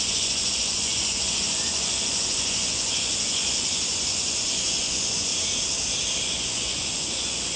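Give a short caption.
Steady chorus of summer insects, a high-pitched pulsing drone that never lets up, over a low background rumble.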